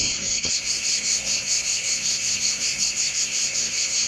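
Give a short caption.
Insects trilling steadily in a rapid, even pulse, high-pitched and unbroken.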